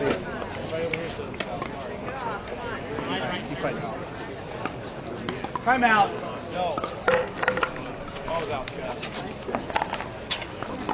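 Voices of people talking around the court, with scattered sharp knocks and pops through it.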